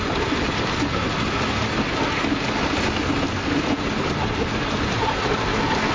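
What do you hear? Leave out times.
Go-kart engine running continuously as the kart is driven around the track, heard from the driver's seat over a dense low rumble.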